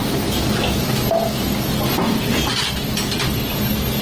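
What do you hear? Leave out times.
Restaurant kitchen at work: scattered clinks and knocks of dishes, pans and utensils over food sizzling in pans on a gas range, with a steady low hum underneath.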